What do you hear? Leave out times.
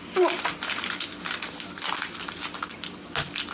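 Crinkling of a chocolate wrapper being unwrapped by hand, a scatter of small crackles.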